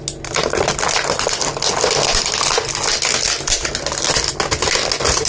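Clear plastic blister packaging of an action figure crinkling and crackling as it is handled and worked open to free the figure, a dense run of irregular crackles that stops abruptly at the end.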